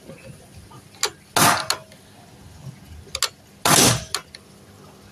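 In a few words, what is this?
BB gun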